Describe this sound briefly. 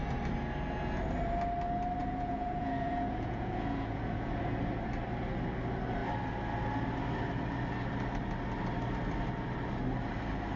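Kirovets K-700A tractor's V8 diesel engine running steadily under load while pulling a disc harrow, heard from inside the cab.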